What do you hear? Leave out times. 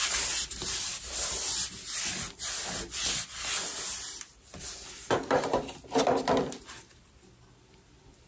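A cloth towel rubbing and wiping against skin: an irregular scratchy rustle.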